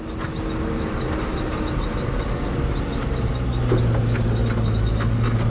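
Pickup truck engine running as it drives up a rocky dirt track, with a low hum that grows louder about three seconds in as the truck passes close.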